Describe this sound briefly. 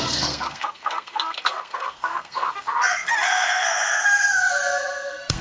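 Domestic chickens clucking and crowing, with wing flapping and clatter around them.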